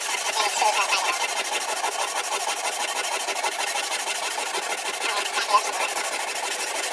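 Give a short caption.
Wire wool scrubbing shellac off the clock's wooden case: a steady, dense scratchy hiss of rapid rubbing strokes.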